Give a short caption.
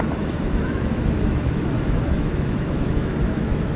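Model passenger train rolling slowly along its track, set against the steady din of a crowded hall.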